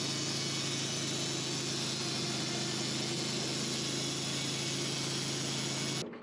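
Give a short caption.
Wood-Mizer portable bandsaw sawmill running. Its engine is heard first.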